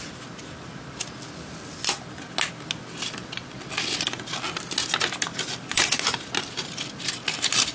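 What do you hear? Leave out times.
Paper and cardboard packaging of a pair of wireless earbuds being handled: rustling, sliding and crinkling of paper sleeves and a cardboard insert in irregular bursts with quieter gaps, and scattered sharp clicks and taps as the plastic charging case is lifted out.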